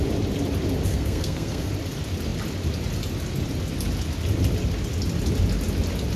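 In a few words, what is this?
thunderstorm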